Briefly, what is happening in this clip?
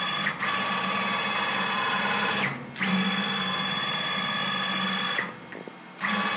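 Z-axis drive motor of a CNC-converted Grizzly G0704 milling machine moving the head along the column.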